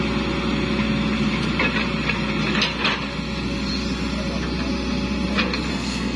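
Hitachi hydraulic excavator running steadily at working speed as it swings and dumps a bucketful of soil, with a few sharp knocks about 1.5, 2.5 and 5.5 seconds in.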